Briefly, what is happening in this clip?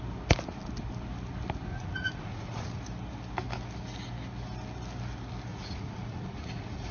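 Steady low hum with a few faint handling clicks and taps; two sharp clicks stand out.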